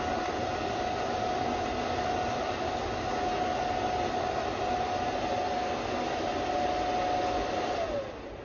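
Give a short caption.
Kratos KV 815 1500 W hand dryer triggered by its touchless infrared sensor.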